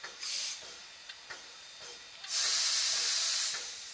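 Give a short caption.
ČSD class 475.1 steam locomotive 475.111 standing and letting off steam.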